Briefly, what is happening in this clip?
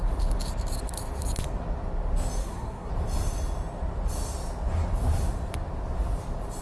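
Cockle Train carriage running along the track, heard from inside: a steady low rumble, with a couple of sharp clicks from the wheels and brief high-pitched wheel squeals that come and go.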